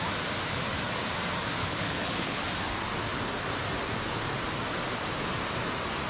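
A waterfall pouring into its pool, with the river below it: a steady, unbroken rush of falling water.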